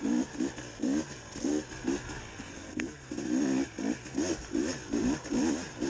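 Single-cylinder two-stroke engine of a 2019 KTM 300 XC-W TPI enduro bike, revving up and down in short bursts, roughly two a second, as the throttle is worked on and off.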